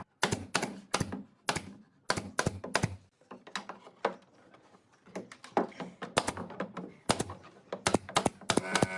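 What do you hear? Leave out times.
Pneumatic nail gun firing nails into pallet boards, a quick irregular string of sharp clicks.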